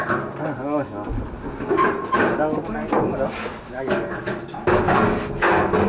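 People talking, with a sharp knock about three seconds in and two short thumps near the end.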